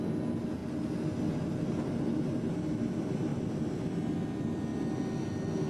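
Boeing 737-700 turbofan engines at takeoff power during the takeoff roll, heard from inside the cabin: a steady, loud, deep rush with a faint steady hum on top.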